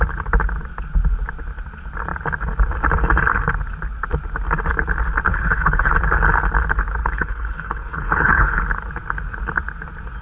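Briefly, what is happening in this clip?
Stand-up paddle splashing through the water on each stroke, with water sloshing and lapping against the board, and wind rumbling on the microphone.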